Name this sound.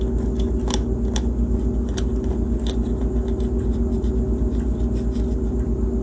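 circuit board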